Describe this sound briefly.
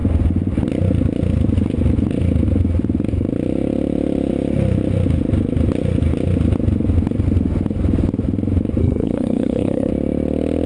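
Dirt bike engine revving up and falling back again and again as it is ridden through the gears, heard from a helmet-mounted camera, with frequent clatter and rattling over the engine.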